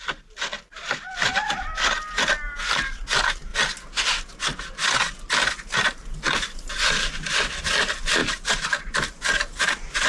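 Mason's trowel scraping and tapping cement mortar along the top of a concrete-block wall, in short repeated strokes, about three a second.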